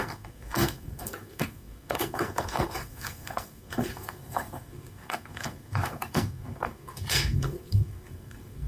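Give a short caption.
Plastic bottom cover of a laptop being fitted back over the fan and heatsink and pressed into place by hand, giving irregular clicks, taps and knocks of plastic on plastic.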